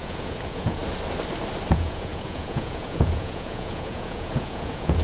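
Rain drumming steadily on a car roof, with distant aerial firework shells bursting in a string of dull, low booms about one a second, some louder than others.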